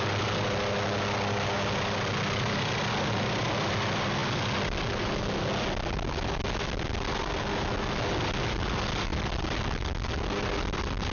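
Hughes 500-type light helicopter hovering low and setting down close by: steady turbine whine over rotor noise. From about four and a half seconds in, heavy low rumble from rotor downwash buffets the microphone.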